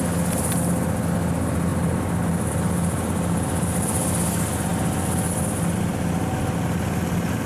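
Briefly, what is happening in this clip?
Kubota rice combine harvester running steadily while cutting and threshing rice, its diesel engine giving a constant low hum.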